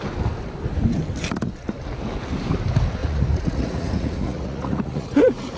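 Wind buffeting the microphone over small waves washing against shore rocks. A short pitched blip near the end is the loudest moment.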